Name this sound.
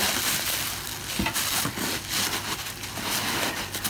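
bubble wrap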